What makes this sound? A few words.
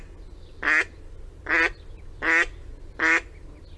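duck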